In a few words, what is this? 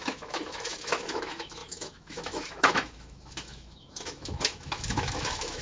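tricycle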